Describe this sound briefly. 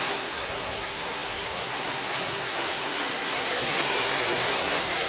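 Ocean surf washing into a small sandy cove and around lava rocks.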